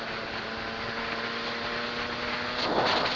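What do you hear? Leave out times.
Dirt bike engine under hard acceleration, its pitch climbing and dropping back as it shifts up through the gears several times.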